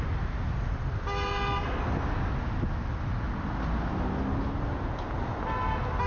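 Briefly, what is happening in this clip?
Wind rumble on a camera riding a bicycle through city traffic.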